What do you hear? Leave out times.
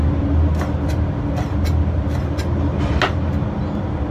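Kitchen knife slicing red chilies on a cutting board.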